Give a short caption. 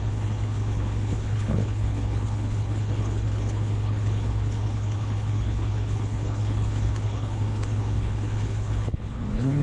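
A steady, loud low hum with a faint hiss above it, unchanging throughout, like room machinery running.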